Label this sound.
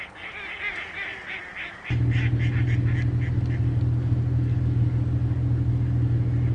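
duck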